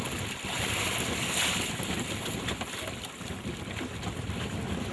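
Wind buffeting the microphone over water splashing at the side of the boat as a hooked shark thrashes alongside. The splashing swells briefly louder about one and a half seconds in.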